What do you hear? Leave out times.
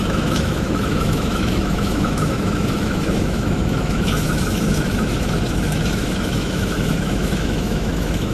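Freight train rolling slowly along a station track.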